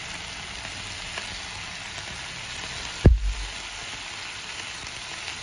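Cubes of sweet potato frying in hot oil in a kadai, a steady sizzle. One sharp knock with a low thud comes about three seconds in.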